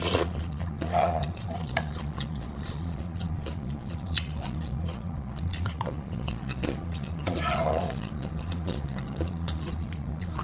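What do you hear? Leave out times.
Close-up chewing and wet mouth sounds of a person eating mapo tofu, with scattered sharp clicks.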